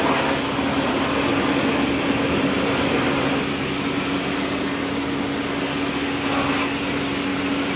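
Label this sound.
pressure washer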